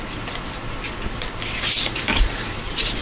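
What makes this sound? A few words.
trading cards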